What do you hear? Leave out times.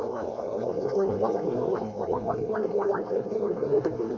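A long fart released underwater in bath water: a continuous bubbling gurgle with many quick, rising bubble pops.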